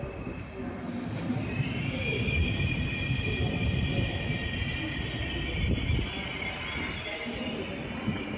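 Flixtrain passenger coaches rolling slowly past: a low rumble of wheels on rail, with a high steady squeal setting in about one and a half seconds in and fading near the end. A single knock comes about six seconds in.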